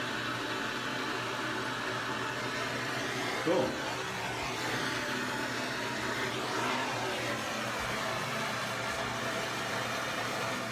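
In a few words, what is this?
blowtorch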